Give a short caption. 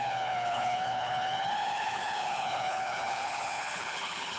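Electric polisher with a foam pad running continuously while buffing a plastic camper bubble window.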